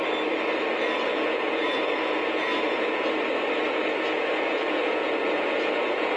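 Lionel O-scale model trains running on the layout's three-rail track: a steady rolling rumble of wheels and motors.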